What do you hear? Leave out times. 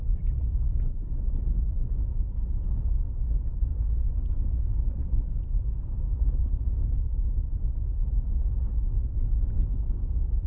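Off-road vehicle driving a dirt mountain road: a steady low engine and drivetrain rumble with tyre noise and scattered small knocks.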